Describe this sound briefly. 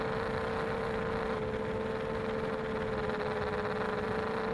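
Whine of a 250-size FPV quadcopter's four RCX H1806 2400kv brushless motors spinning Gemfan 5x3 props, heard from the onboard camera over rushing air.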